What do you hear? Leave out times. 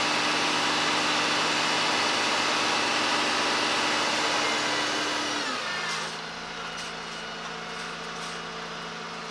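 Diesel engines of a tractor and a lorry running under load as the tractor tows the lorry up a snowy slope.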